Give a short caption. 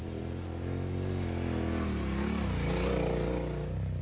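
Adventure motorcycle engines revving hard, their pitch rising and falling as the bikes climb loose sandy trails, in several passes joined by abrupt cuts.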